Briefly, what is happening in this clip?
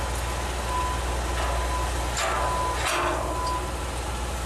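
Shielded metal arc (stick) welding with a 1/8-inch Lincoln Excalibur 7018 rod at 126 amps.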